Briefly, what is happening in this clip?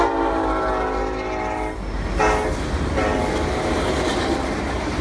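A Ferromex freight locomotive's air horn sounds a series of long blasts as the train approaches at high speed.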